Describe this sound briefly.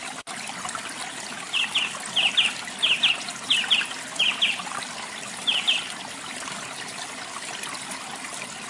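Steady rush of running water, with a small songbird chirping over it in bunches of short notes.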